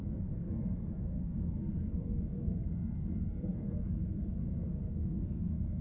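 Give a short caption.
Steady low rumble of jet airliner cabin noise, engine and airflow, heard from a window seat beside the engine.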